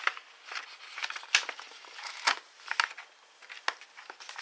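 Brown paper envelope handled and unfolded by hand: irregular paper crinkling and rustling. There is a busy burst at the start, then scattered sharper crackles, growing quieter near the end.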